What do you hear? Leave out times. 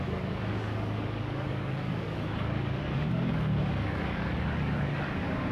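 City street traffic: motor vehicle engines running close by, with a low steady hum.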